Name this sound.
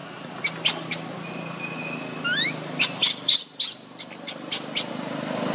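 animal calls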